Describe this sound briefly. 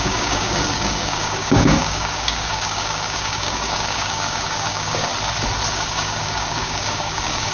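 Cutlets and grated horseradish sizzling steadily in oil in a frying pan over high heat.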